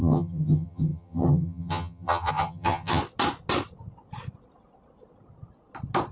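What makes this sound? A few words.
hammer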